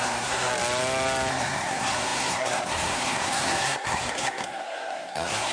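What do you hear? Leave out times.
New West 707 two-stroke chainsaw running at high revs while ripping a log lengthwise, its engine pitch wavering up and down as the chain bites and frees in the cut. There are three momentary breaks in the sound.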